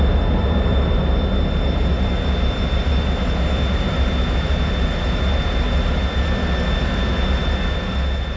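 Lockheed T-33's turbojet engine running on the ground: a steady low rumble with a thin high whine over it, fading away near the end.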